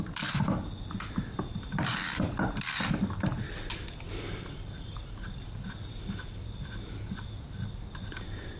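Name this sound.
ratchet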